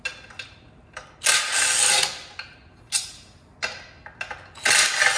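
Cordless power driver running in two short bursts, one a little under one and a half seconds in and one near the end, backing screws out of an aluminium oil pan to free the oil pickup. Light clicks and clinks of metal come between the bursts.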